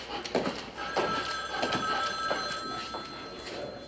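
A telephone bell rings in the background for about two and a half seconds, starting about a second in, over a few footsteps on a hard floor spaced about 0.6 s apart.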